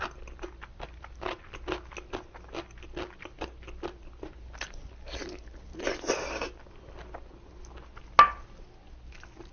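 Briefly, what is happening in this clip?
Close-miked wet chewing and biting of soft, gelatinous braised ox foot, a steady run of small smacking clicks.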